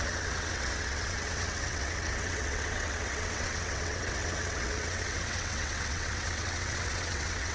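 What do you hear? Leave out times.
Portable engine-driven water pump running steadily while pumping floodwater, with the rush of water pouring out of the discharge pipe.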